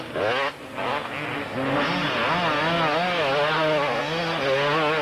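Two-stroke motocross motorcycle engine racing on the track, revving up and down so that its pitch wavers rapidly and continuously as the rider works the throttle.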